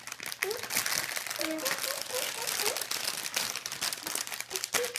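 Crinkling and rustling of clear plastic wrappers as packaged pastry rolls are handled and opened.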